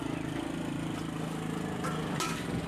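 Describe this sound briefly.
A meat cleaver knocking a few times on a wooden chopping block as food is sliced.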